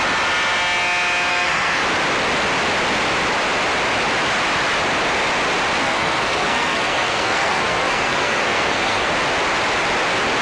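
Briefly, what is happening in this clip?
Steady loud hiss of static, the audio of the analog FPV video link's recording, starting and cutting off abruptly.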